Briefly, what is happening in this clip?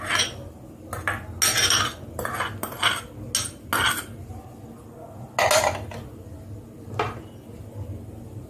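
Steel spoon clinking and scraping against bowls as chopped vegetables are scooped out and tipped into a salad bowl. The clinks are sharp and ringing and come in irregular runs.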